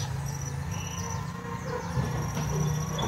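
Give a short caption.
Garden ambience: a steady, high-pitched insect trill throughout, with scattered short bird chirps and a low rumble underneath.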